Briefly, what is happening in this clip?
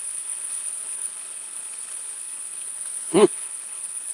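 Steady high-pitched drone of insects in a swamp.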